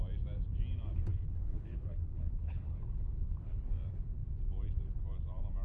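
A car's engine and road noise as a steady low rumble, with an old-time radio broadcast of talking voices over it, thin and indistinct.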